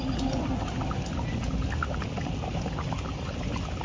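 Eel curry boiling in a blackened iron wok over a wood fire, bubbling steadily with many small pops and spits.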